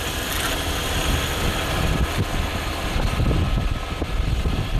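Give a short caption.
Wind buffeting a phone microphone over the rumble of a moving vehicle, with irregular low thumps.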